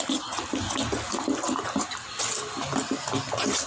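Thick dosa batter with fried onion and carrot being mixed by hand in a steel bowl: wet, irregular sounds with many small clicks and slaps.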